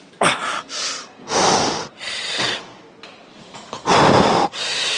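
A man breathing hard in quick, forceful puffs in and out, about six breaths, the loudest about four seconds in, as he strains through the start of a timed strength-exercise set.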